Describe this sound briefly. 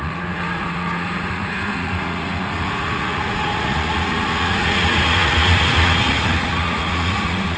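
Snowmobile engine running steadily under way, its pitch rising and falling with the throttle.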